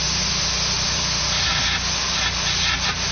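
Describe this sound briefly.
Gouging out a weld on a steel skid steer axle tube: a loud, steady hissing blast with crackle.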